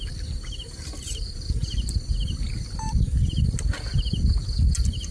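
Wind buffeting the microphone with a gusty low rumble, under a cricket-like insect chirping steadily in short pulsed chirps about twice a second.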